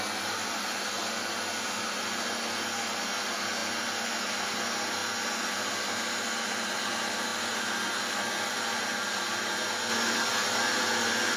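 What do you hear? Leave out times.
Electric stand mixer running steadily, its flat beater churning a very wet pizza dough in a steel bowl under a plastic splash guard.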